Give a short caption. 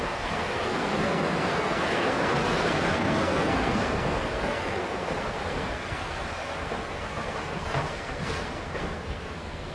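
Ocean surf surging and breaking against rocky ledges, swelling louder several times, with wind buffeting the microphone.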